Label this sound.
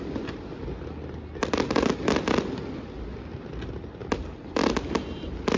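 fireworks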